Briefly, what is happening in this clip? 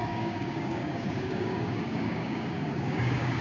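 Large basketball arena crowd chanting a player's name, a steady mass of voices filling the arena.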